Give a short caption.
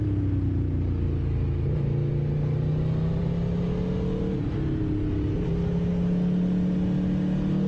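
Aprilia RSV4 Factory's V4 engine under way, its note rising and falling over and over as the throttle is worked, with sudden drops in pitch a few times.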